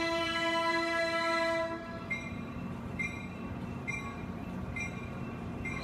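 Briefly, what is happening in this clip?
Caltrain commuter train's horn.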